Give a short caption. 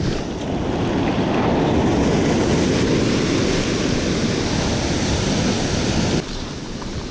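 Ocean surf washing up the beach and swirling around the legs, with wind buffeting the microphone.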